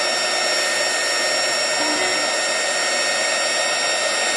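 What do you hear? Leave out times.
Small handheld craft heat tool (a mini heat gun) blowing hot air to dry fresh paint-pen paint.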